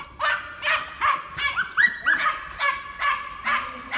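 A young Malinois puppy barking and yapping in a rapid series, about three high-pitched barks a second, while it is worked up on a tug rag.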